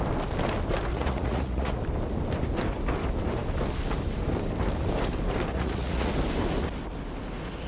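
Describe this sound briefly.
Strong wind buffeting the microphone over a Contessa 35 sailboat crashing through waves, with water rushing along the hull and many sharp spray hits and taps.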